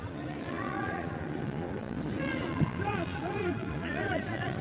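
Several voices calling and shouting across a football pitch, picked up by the broadcast's pitch-side microphones, cut off by a brief dropout near the end.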